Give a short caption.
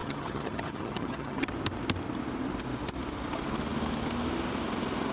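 Car engine and tyre noise heard from inside the cabin, getting steadily louder as the car picks up speed, with a few light clicks and rattles.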